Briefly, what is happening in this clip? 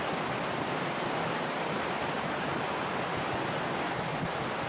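Steady rush of a forest stream.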